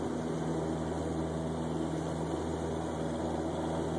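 Single-engine light airplane's engine and propeller running steadily at takeoff power, heard from inside the cabin.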